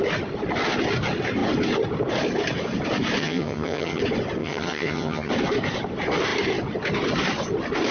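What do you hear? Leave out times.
Passenger train running at speed over a river bridge, heard at an open coach window: a loud, continuous rumble of wheels on the track with repeated clacks, and wind buffeting the microphone.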